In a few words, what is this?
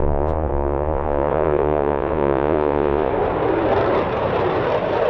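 jet engine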